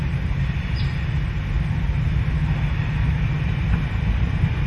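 Steady low rumble of the approaching Alco streamliner diesel locomotives 4473 and 4486, heard while the train is still some way off.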